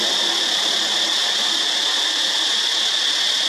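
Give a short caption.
Steady, shrill chorus of insects in the forest, one high, even drone.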